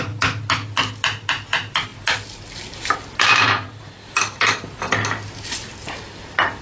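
A steel prying tool clicking and scraping against the edge of a super-glued metal workpiece as it is levered off a wooden spoil board: a quick run of sharp clicks, a louder, longer crack about three seconds in, then a few scattered clicks.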